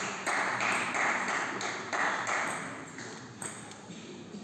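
Table tennis ball being struck back and forth in a rally, a handful of sharp clicks off bats and table with echo from the hall, ending about two and a half seconds in.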